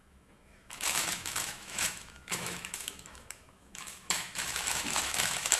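A clear plastic bag crinkling and crackling as hands handle it and pull small plastic toy parts out of it. It comes in two spells, starting about half a second in, with a short pause between them.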